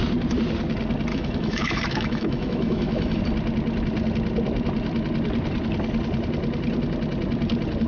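Outboard motor running steadily at idle, a low even hum. There is a single sharp knock about two seconds in.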